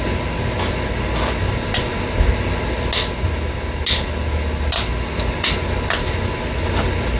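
Sharp clicks of flakes snapping off a stone point under pressure flaking. About seven come at uneven intervals, the loudest in the middle of the run.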